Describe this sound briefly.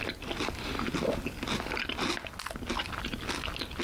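Close-miked biting and chewing of a McDonald's raspberry cream cheese pie with a very crispy fried crust.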